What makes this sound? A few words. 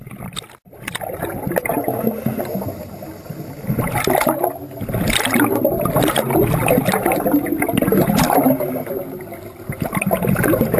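scuba bubbles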